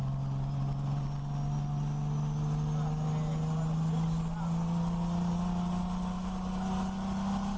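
Turbocharged 1JZ straight-six engine of a 1936 Morris 8 heard from inside the cabin while driving, its note climbing slowly and steadily under light acceleration.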